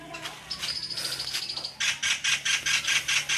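A bird calling: a thin high note about half a second in, then a rapid, even series of sharp chirps, about five or six a second, through the rest.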